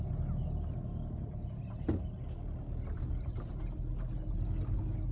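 Small boat's motor running steadily with a low hum, with a short knock about two seconds in.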